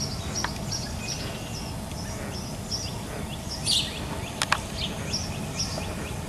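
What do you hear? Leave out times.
Outdoor ambience: small birds singing series of fast, repeated high notes, coming and going over a steady low rumble, with a few faint clicks.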